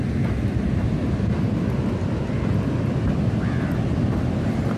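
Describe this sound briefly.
Steady rushing noise of wind on the microphone mixed with the wash of big surf breaking on a sandy beach.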